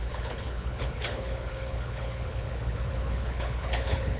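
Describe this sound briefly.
Komatsu PC200 hydraulic excavator running steadily under load as it digs, lifts and swings a full bucket of soil, with its diesel engine's low rumble and a few short clanks and scrapes from the bucket and boom.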